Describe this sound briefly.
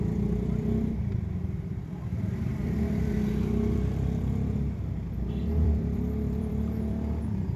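Qingqi motorcycle rickshaw's small engine running under way, heard from on board, with road noise. The engine note dips and picks up again several times.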